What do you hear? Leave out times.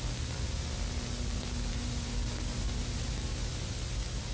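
Steady hiss and static from VHS videotape playback, with a low hum underneath.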